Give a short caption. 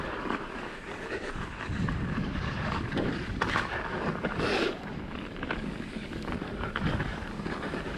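Wind buffeting an action camera's microphone as a mountain bike rolls down a dirt forest trail, with tyre rumble and the knocks and rattle of the bike over bumps.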